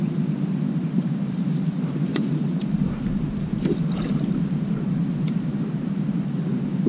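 A steady low hum runs throughout. There is a sharp click about two and a half seconds in, and a small splash on the lake surface about four seconds in.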